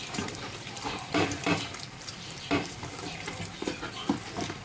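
Hands massaging a raw leg of lamb in a roasting tray: soft wet rubbing, broken by a few sharp slaps of palm on meat, two close together about one and a half seconds in and another near the three-second mark.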